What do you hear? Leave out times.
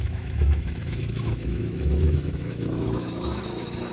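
Bezzera Victoria espresso machine running on test.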